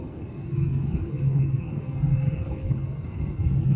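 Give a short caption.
Cabin noise inside a Boeing 747-400 airliner.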